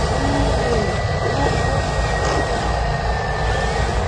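Small electric motor and gearing of a radio-controlled toy tractor giving a steady high whine as it drives slowly over dirt, over a low rumble.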